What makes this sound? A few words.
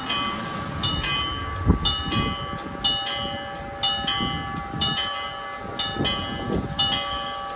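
crossing bell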